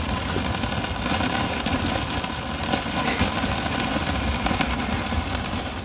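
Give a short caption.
Fat fire on a charcoal kettle grill.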